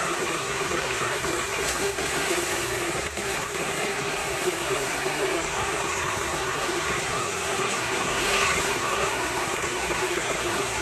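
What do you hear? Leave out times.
Steady rushing roar with a constant low hum, as from a gas stove burner running at full flame under a wok of frying oil.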